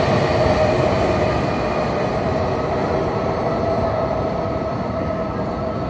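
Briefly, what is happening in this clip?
E5 series Shinkansen pulling out of a station platform: the traction motors' whine rises steadily in pitch as the train gathers speed, over loud wheel and rolling noise.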